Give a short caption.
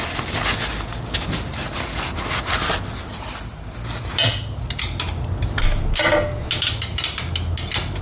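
Wrench and hand tools working a nut on a motorcycle engine's clutch cover.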